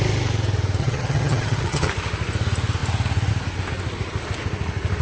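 Honda Supra single-cylinder four-stroke motorcycle engine, bored out to 200cc with a four-valve head, idling just after starting. Its exhaust beats out a steady, even chop like a helicopter.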